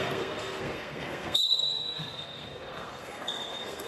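Referee's whistle blown to start a wrestling bout: one sharp blast about one and a half seconds in, then a shorter blast near the end, over the chatter of spectators echoing in a gym.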